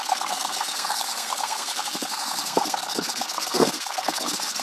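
Stiff plastic-bristle scrub brush scrubbed rapidly back and forth over a marine vinyl seat cushion, making a steady scratchy rasp of quick strokes. It is working bleach into mildew stains and cuts off suddenly at the end.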